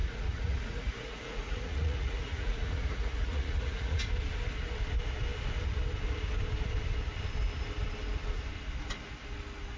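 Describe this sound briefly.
Home-built battery-electric rail rider running along the track: a steady low rumble from its wheels on the rails, with a faint hum from the electric drive motor. A few sharp clicks stand out along the way.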